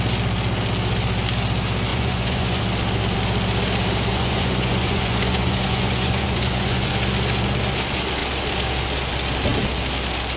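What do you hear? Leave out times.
Rain hissing and pattering on a car's windscreen, over the steady low drone of the car's engine and road noise heard inside the cabin.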